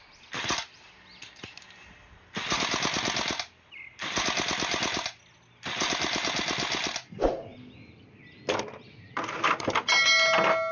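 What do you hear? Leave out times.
Kalashnikov-pattern (AK) rifle gunfire.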